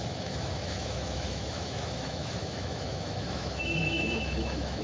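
Ground green-pea paste frying in oil in a pan over a low flame, a steady sizzle with a low rumble under it. A brief high tone sounds about four seconds in.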